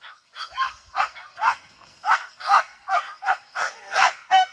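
A dog barking over and over in short, high barks, about three a second, louder from about two seconds in, typical of a dog excited while running an agility course.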